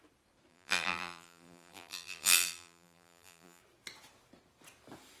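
Ceramic plate, bowl and fork clinking and clattering as they are set down on a hard surface: a burst of clatter about half a second in and the loudest clinks near two and a half seconds in, then a few faint knocks.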